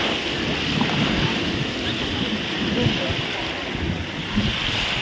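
Wind rumbling unevenly on the microphone over a steady wash of small lake waves.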